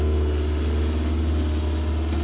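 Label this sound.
backup alarm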